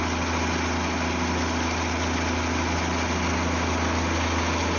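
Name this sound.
diesel engine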